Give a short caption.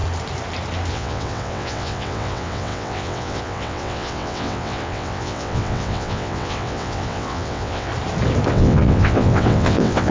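Light rain with water dripping off a roof edge, a faint steady patter of drops.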